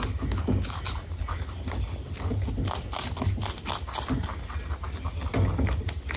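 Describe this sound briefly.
Two baby rabbits chewing and tearing cabbage leaves: faint, irregular crunching made of many small quick clicks.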